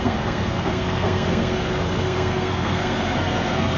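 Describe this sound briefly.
Heavy diesel construction machinery running steadily: a low engine drone with a thin whine above it.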